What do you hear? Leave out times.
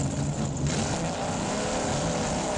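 Several historic racing-car engines running together at idle, with repeated throttle blips that rise and fall in pitch, as the cars prepare to move off.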